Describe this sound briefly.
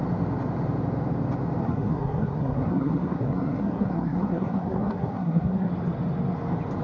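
Steady engine drone and road noise of a vehicle driving along a road, heard from inside the vehicle.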